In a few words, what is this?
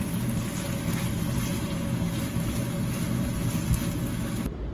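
frying food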